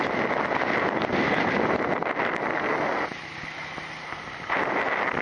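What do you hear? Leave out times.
Wind rushing over the microphone on a moving motorcycle.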